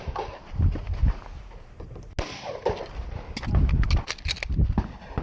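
Pistol shots from the shooter's handgun: one at the very start and one loud, sharp shot about two and a half seconds in. Between and after them come thuds and rustling as the shooter moves, and a quick run of fainter sharp cracks near the end.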